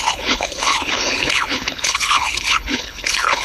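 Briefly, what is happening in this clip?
Dry, flaky freezer frost crunching in many short, irregular crackles.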